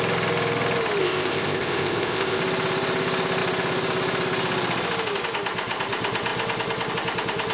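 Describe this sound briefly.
John Deere 325 lawn tractor's V-twin engine running steadily just after a first start, fed from a gas can through a hose.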